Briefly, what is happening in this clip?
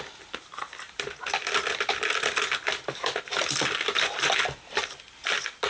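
Plastic hair accessories, combs and a round brush clicking and clattering as they are handled and set into a plastic organizer basket in a drawer, in irregular bursts of small knocks.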